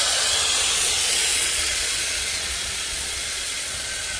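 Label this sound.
steam locomotive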